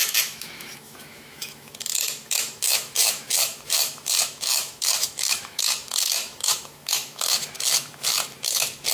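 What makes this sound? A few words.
carving knife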